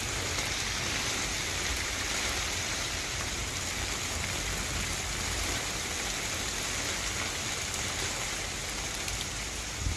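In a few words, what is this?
rain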